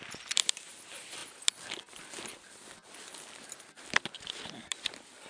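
Footsteps rustling through long rough grass as a walker and two dogs on leads move along, with a few sharp clicks and knocks scattered through, the loudest about three and a half seconds in.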